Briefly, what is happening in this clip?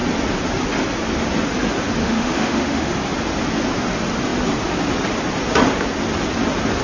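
Combined raw wool washing machine (model TDB006-100) running: a steady rush of moving water and machinery.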